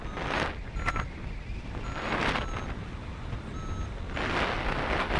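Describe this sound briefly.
Airflow buffeting the microphone in surging gusts during a hang-glider flight, with faint short beeps from the glider's variometer repeating through it, the tone a variometer gives when the glider is climbing.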